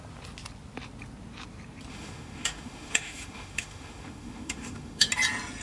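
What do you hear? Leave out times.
Cutlery clinking and scraping on a plate while someone eats, with chewing.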